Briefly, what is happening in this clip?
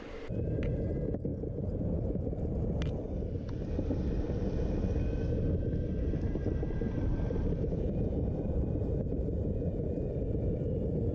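Boosted Board electric skateboard at speed: wheels rumbling on asphalt, with the electric motor's whine rising and falling as it accelerates.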